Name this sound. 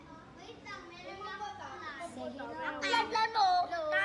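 children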